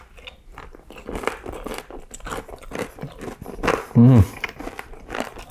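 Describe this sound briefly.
Close-miked eating: biting into and chewing a falafel waffle topped with lamb and cheese, with a run of small crunches and wet mouth clicks.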